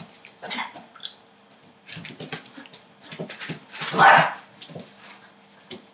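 Eight-week-old Entlebucher Mountain Dog puppies play-fighting: short, quiet scuffling sounds and one loud puppy bark about four seconds in.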